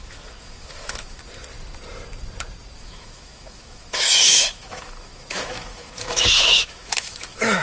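A person breathing hard: two loud, hissy exhalations, then shorter sighs that fall in pitch.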